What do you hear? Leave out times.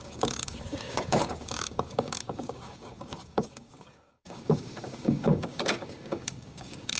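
Hand ratchet clicking in repeated runs as it turns a 12 mm socket on a long extension, loosening the lower mounting nuts of a throttle body.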